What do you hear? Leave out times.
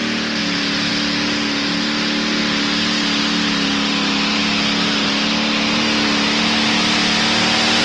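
Multi-engine modified pulling tractor running at full throttle while it drags the weight-transfer sled down the track.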